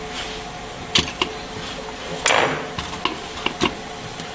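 Bell pepper quarters set down on a perforated stainless-steel folding steamer basket: several light taps and clicks of the pieces on the metal, with one louder metallic knock that rings briefly about halfway through, over a faint steady hum.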